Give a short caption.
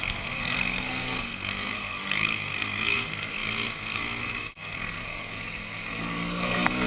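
Dirt bike engine heard from on board while riding, its pitch shifting up and down with the throttle.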